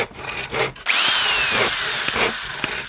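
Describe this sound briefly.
Woodworking tool sounds: repeated back-and-forth saw strokes through wood.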